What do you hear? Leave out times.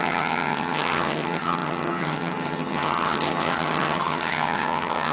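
A drift car's engine revving up and down over and over as it slides sideways through the corners, its tyres skidding.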